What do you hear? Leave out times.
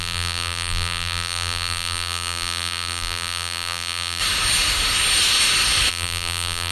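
Four Lycoming ALF 502 turbofans of a BAe 146-100 at taxi power, a steady high-pitched whine over a low rumble.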